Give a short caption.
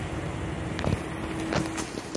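Scattered clicks, taps and knocks of someone climbing into an SUV's cabin and handling the interior.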